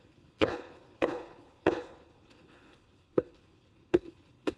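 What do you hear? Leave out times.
Chopping blows on a wooden plank against a log block.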